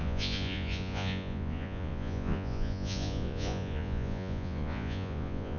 Cra., Bogotá, Colombia - Suba - Barrio Popular
Barrio Popular en la localidad de Suba (Suba los Monarcas)